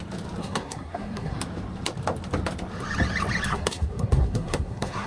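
Irregular sharp knocks and clatter of fish and fishing gear on a boat deck over a steady low rumble, with a few short squeaky sounds about two and a half seconds in.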